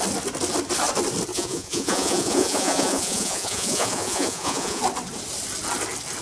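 Garden hose spray nozzle jetting water onto a car's body panels and windows: a steady hissing spray rinsing the car down before washing.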